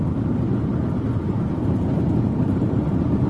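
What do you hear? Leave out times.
Steady low rumble of road and tyre noise inside a car's cabin at freeway speed.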